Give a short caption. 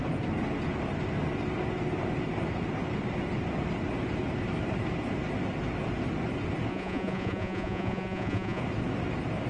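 Four-colour rotogravure printing machine running, a steady mechanical clatter with a faint continuous whine.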